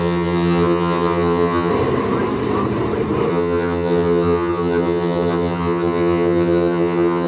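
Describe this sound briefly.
A pack of Hobby Stock dirt-track race cars running together around the oval, their engines making a loud, steady roar.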